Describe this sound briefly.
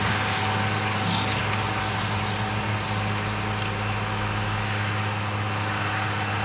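Tractor engine running steadily under load, pulling a disc ridger through soil: an even, low-pitched drone with a hiss over it, growing slightly fainter as the tractor moves away.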